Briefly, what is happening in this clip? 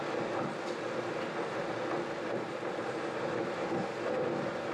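Elmo 16mm film projector running.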